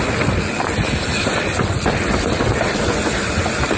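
Mountain bike descending a rough dirt trail at speed: a continuous low rumble of tyres on the ground, with frequent small knocks and rattles from the bike as it goes over bumps.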